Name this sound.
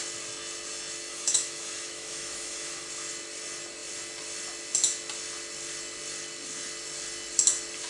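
computer keyboard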